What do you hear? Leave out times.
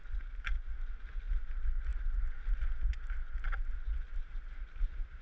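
Heavy wind buffeting on a helmet-mounted camera's microphone, with the rumble and rattle of a mountain bike's tyres running fast over a muddy, stony trail and a few light clicks.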